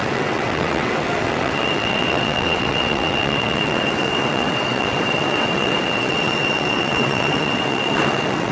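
Steady noise of a Bombardier Innovia 300 monorail train standing at a station platform. A steady high-pitched tone sounds from about one and a half seconds in and stops shortly before the end, while the train doors and platform screen doors close; a brief knock near the end comes as the doors shut.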